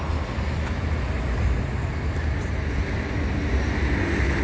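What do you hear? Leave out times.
Boeing 737-400F's CFM56 jet engines on final approach, getting closer, over a steady road-traffic rumble.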